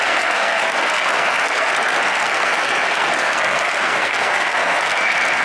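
Large arena concert crowd applauding and cheering, a steady dense wall of clapping.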